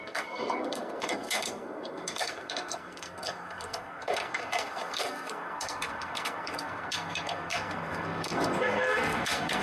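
Steel screwdriver tips clicking and scraping against a snap ring on a transmission output shaft as it is pried out of its groove, in irregular sharp ticks. A brief squeak comes about eight and a half seconds in, and a steady background noise swells near the end.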